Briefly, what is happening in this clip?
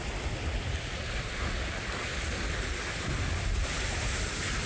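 Surf washing onto a sandy beach, a steady hiss of breaking waves, with gusty wind rumbling on the microphone.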